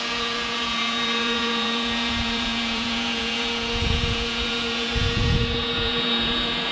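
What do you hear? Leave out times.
A motor running steadily, one constant humming whine with overtones that swells and fades a little.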